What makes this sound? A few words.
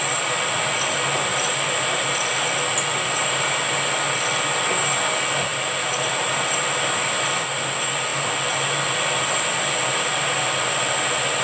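milling machine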